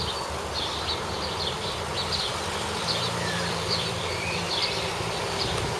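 Land Rover Series 3 engine running with a low, steady drone as the truck crawls through mud, its note changing about two and a half seconds in. Birds chirp over it.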